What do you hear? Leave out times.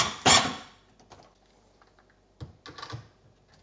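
Makita cordless drill-driver driving screws through the dishwasher's fixing holes into the cabinet.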